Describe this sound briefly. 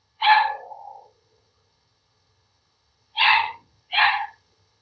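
A dog barking at a fox: eight short barks in bunches of three, two, one and two.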